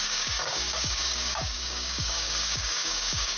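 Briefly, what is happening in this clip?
Broccolini sizzling in a frying pan of butter with a splash of water, with a few short clinks of a utensil turning it, over a low steady hum.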